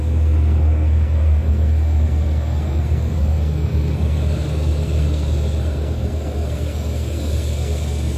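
Steady low rumble.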